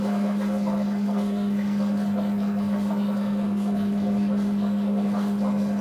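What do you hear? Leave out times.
A marine engine running steadily, a loud, even drone built on one strong low hum with fainter overtones, unchanging in pitch.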